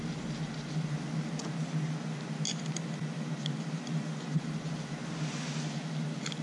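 A few faint, short clicks of metal Torx screws being handled and set into the cover of a Volvo brake vacuum pump by gloved hands, over a steady low hum.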